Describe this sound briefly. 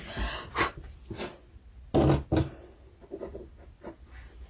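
Pencil scratching on watercolour paper in short, irregular strokes.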